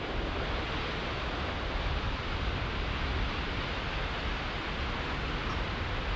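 Steady rushing noise of wind buffeting the microphone, with uneven low rumbling.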